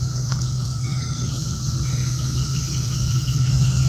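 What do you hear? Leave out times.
Chorus of 13-year periodical cicadas: a steady drone holding one pitch, with a steady higher hiss above it and a few sharp clicks.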